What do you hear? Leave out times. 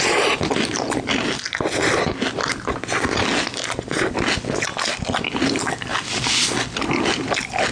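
Close-miked eating sounds.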